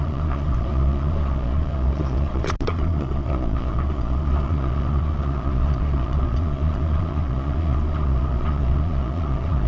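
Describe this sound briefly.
Miele W 5873 WPS front-loading washing machine turning its laundry in a 40° cotton wash, over a steady low hum, with a Siemens iQ500 heat-pump tumble dryer running alongside.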